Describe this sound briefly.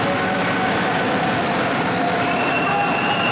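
Basketball game sound in a gym: a ball dribbling on a hardwood court, under continuous indistinct voices echoing in the large hall.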